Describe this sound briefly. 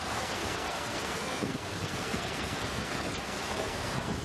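Katekh waterfall, about 18–20 m high, pouring into its rock plunge pool: a steady, loud rush of falling water.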